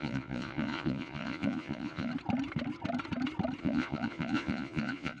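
Small engine driving a water pump runs with a rapid pulsing beat, then cuts off about five seconds in.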